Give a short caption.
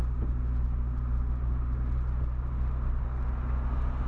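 Volkswagen Polo sedan cruising at steady speed, heard from inside the cabin as a steady, loud low drone of engine and road noise.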